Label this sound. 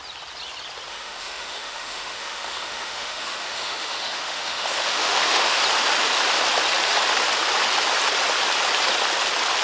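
river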